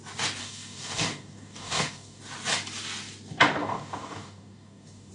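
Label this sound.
kitchen utensil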